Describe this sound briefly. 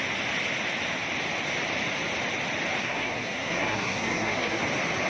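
Rushing mountain river rapids, white water pouring over and around boulders in a steady roar of water noise.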